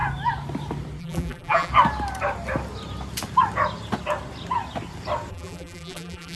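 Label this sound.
dog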